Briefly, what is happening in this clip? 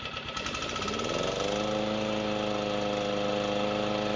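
Toro 22187 Heavy Duty Recycler walk-behind mower's engine starting up and speeding up to a steady run.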